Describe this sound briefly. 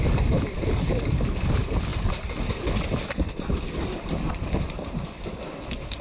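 A player running over dirt and leaf litter: quick footsteps and jostling gear, with wind rumbling on the head-mounted camera's microphone.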